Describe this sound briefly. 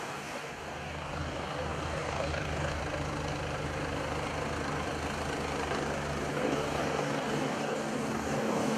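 Helicopter hovering low overhead, its rotor and engine running steadily.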